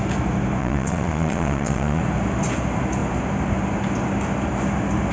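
Railway station platform ambience: a steady low drone from trains standing in the station, with faint light ticks above it.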